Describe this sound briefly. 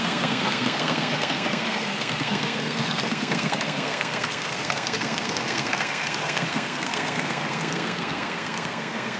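Model trains running on layout track: a steady rolling hiss.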